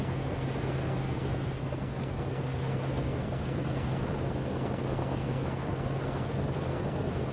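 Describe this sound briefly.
Tow boat's engine running steadily under way with a constant low drone, mixed with wind buffeting the microphone and the rush of the wake.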